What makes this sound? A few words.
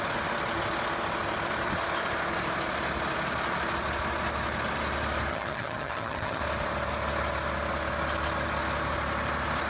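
diesel engine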